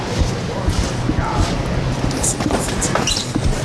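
Footsteps and scattered knocks and thumps under a steady hubbub with indistinct voices, including a cluster of knocks as a cardboard appliance box is pulled off a store shelf near the end.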